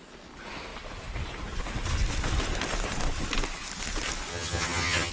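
Mountain bike riding down a dirt trail: tyre rumble over the ground with knocks and rattles from the bike, building up about half a second in.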